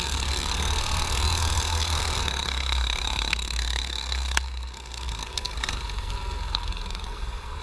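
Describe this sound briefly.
Dirt kart engine running hard, heard from onboard the kart at racing speed.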